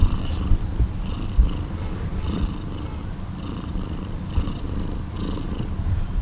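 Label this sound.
cat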